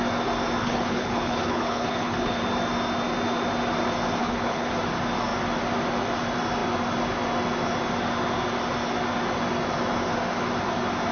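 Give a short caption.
London Underground Bakerloo line train: a steady rumble and hum with a steady low tone.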